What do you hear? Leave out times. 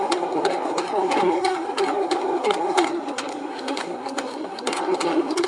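Brother CE8080PRW computerized sewing machine stitching through heavy-duty denim at a felled-seam hem: a steady motor whine with the needle's rapid, regular stroke.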